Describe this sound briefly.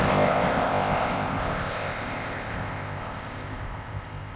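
Jet engines of a DHL Boeing 767-300 freighter running as it taxis onto the runway for takeoff.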